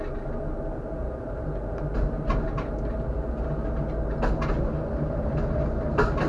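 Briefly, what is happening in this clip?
Tatra KT4D tram running along the track, heard from the driver's cab.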